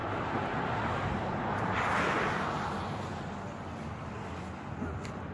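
A car driving past, its tyre and engine noise building, loudest about one and a half seconds in, then fading away.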